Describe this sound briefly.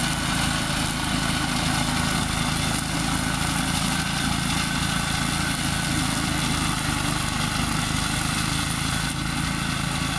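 KAAZ LZ600 walk-behind self-propelled weed mower running steadily under load as it cuts tall weeds, its engine note easing slowly quieter as it moves away.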